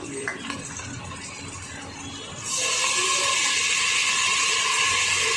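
A little water hits hot oil, onions and ground spices in a pressure cooker, and a loud, steady sizzle starts suddenly about two and a half seconds in and carries on. This is the masala being fried (bhuna) with a splash of water.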